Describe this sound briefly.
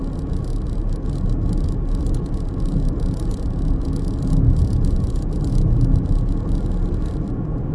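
Road noise inside a moving car.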